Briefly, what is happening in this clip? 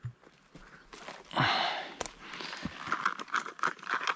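Close rustling and crackling of gear being handled and of movement on dry grass, with many small sharp clicks.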